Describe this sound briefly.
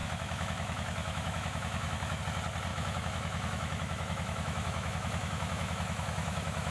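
Tractor engine running steadily with a fast, even beat as it drags a bundle of birch poles.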